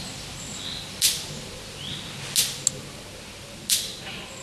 Genappe, Belgique - Electrical fence
During a walk in Genappe, I noticed a small problem in an electrical fence. A short circuit makes tac tac tac...